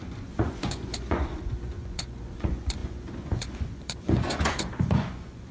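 Irregular light clicks and soft thumps of movement in a small room, as from footsteps and a handheld phone being carried through a doorway, with a louder cluster of them about four to five seconds in.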